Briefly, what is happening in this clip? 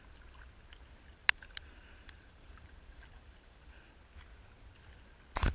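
Sea kayak being paddled: water noise from the paddle strokes over a low wind rumble on the camera microphone.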